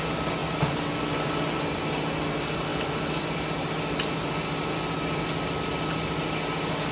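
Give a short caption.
Chopsticks clicking faintly now and then against a bowl as noodles are stirred and picked up.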